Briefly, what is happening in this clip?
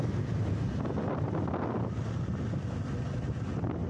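Motorcycle on the move.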